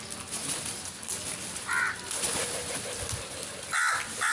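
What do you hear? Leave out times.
A flock of house crows calling, with scattered short caws.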